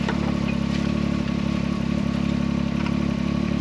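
Can-Am Maverick X3 side-by-side's turbocharged three-cylinder engine running at a steady speed with an even hum. A couple of sharp clicks sound over it, one near the start and one near the end.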